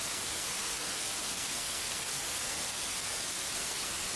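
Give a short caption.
Loud, steady static hiss, an even noise brightest in the treble, unchanging throughout.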